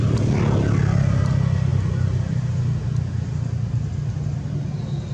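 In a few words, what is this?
engine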